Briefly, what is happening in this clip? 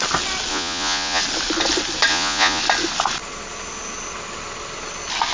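Food sizzling in a pan, a steady hiss with scattered sharp pops and crackles.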